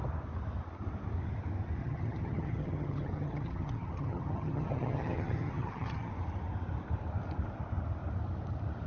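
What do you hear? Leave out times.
Road traffic on a busy multi-lane road: a steady rumble of passing cars.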